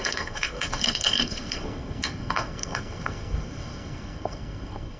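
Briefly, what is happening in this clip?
Irregular clicks, taps and crinkles of hard plastic being handled.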